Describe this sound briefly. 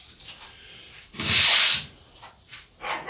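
Sandpaper rubbed by hand over the white-painted wooden dog stairs, a light scuff-sanding of the first coat of paint, in faint scratchy strokes.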